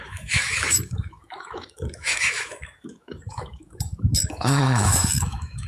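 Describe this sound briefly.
Sea water splashing and slapping irregularly against the hull of a small wooden boat, with scattered small clicks and knocks.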